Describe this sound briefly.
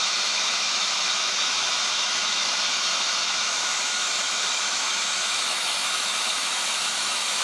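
CNC router's high-speed spindle running steadily as its bit trims the edge of a thermoformed plastic part: a continuous whine over cutting hiss.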